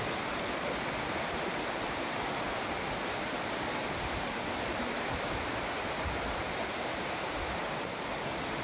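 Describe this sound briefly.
Falling and rushing water of a waterfall and rocky rainforest creek: a loud, steady, even rush.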